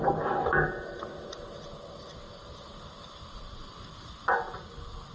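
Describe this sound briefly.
Knocks and clatter of a wooden board and a steel part being handled against a mower's metal frame.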